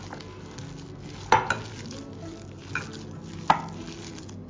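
Hands squishing and mixing grated bottle gourd with gram flour in a glass bowl: a soft, wet squelching rustle. A few sharp clicks stand out, about one and a half seconds in and again near three and four seconds.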